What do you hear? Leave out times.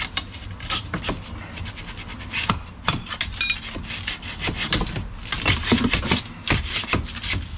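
Stone and weak, crumbling mortar being broken and worked loose from a wall by hand.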